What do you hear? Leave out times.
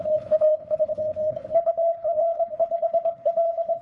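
Morse code (CW) tones from a ham radio transceiver tuned to the 17-metre band: a keyed tone near 600 Hz over band hiss.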